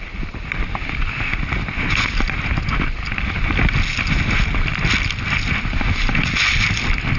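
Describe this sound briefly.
Skis running through deep powder snow.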